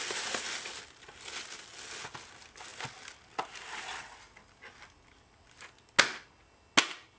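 Plastic carrier bag rustling as a ready meal is pulled out, then crinkling and small clicks as its cardboard sleeve and plastic tray are handled, followed by two loud, sharp snaps about a second apart near the end.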